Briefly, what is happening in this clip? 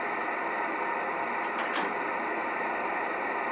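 Steady hiss from an R-390A tube communications receiver tuned to its 500 kHz band.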